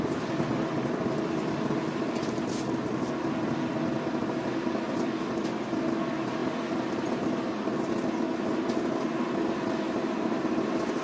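A steady mechanical drone, like a running engine, holding one even pitch throughout, with a few faint clicks.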